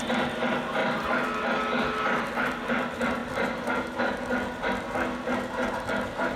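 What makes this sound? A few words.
model train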